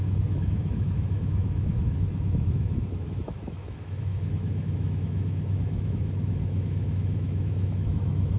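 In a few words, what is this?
rumble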